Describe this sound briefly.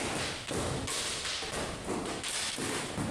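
Weapon-sparring strikes: irregular, rapid thuds and taps as practice weapons hit padded armour and each other, with feet moving on foam mats.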